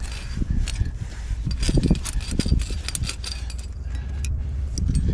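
Metal climbing gear, carabiners and protection on a harness, clinking and scraping in a run of irregular clicks, over a steady low rumble.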